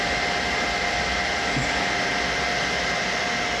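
Anycubic Kobra 2 Max 3D printer's cooling fans running steadily during its auto-level routine, an even whir with a faint steady whine.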